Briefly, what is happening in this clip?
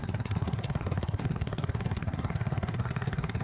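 A small boat's motor running steadily at a constant speed as the long, narrow wooden boat moves along the river.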